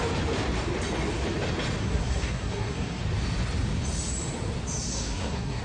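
Rumble of a loaded freight train's wheels on the rails slowly fading as the train moves away, with a few brief high wheel squeals about four to five seconds in.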